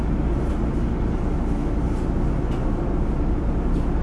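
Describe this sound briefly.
Steady hum and air-conditioning noise inside a stationary Hankyu 9000 series commuter car.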